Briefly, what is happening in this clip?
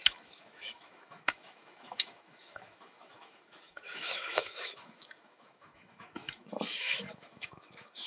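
Close-up mouth sounds of eating smoked pork with the fingers: sharp lip smacks and finger-sucking clicks.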